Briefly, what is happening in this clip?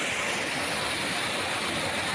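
Water pouring and splashing down a small artificial rock waterfall.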